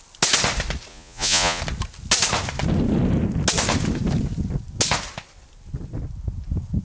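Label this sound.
machine gun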